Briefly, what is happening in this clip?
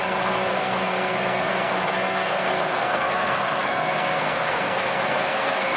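Kubota DC-108X rice combine harvester at work cutting and threshing rice, its diesel engine running steadily under a dense, continuous mechanical clatter from the harvesting and threshing gear, with a few faint steady whining tones.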